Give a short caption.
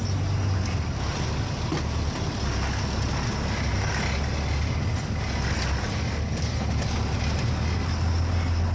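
Diesel engine of an unladen truck, heard from inside the cab while driving.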